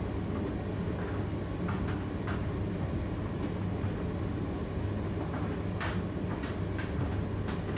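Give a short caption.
Indesit IDC8T3 condenser tumble dryer running mid-cycle: a steady low hum and rumble from the turning drum and fan.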